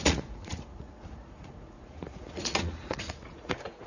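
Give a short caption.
Handling noise as a throttle cable is worked through a jet ski's engine compartment: irregular rustling, scraping and clicks.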